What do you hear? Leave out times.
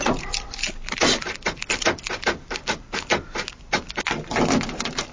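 A key ring with a remote fob jangling in the hand as a key is worked into a Ford's driver-door lock: many small metallic clicks and rattles.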